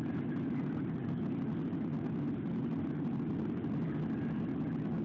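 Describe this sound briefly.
Steady cabin roar inside an Airbus A340-600 airliner in flight: engine and airflow noise heard from a passenger seat, loud and unbroken, during the descent.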